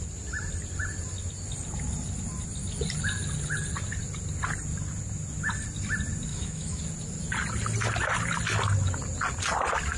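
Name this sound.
water splashing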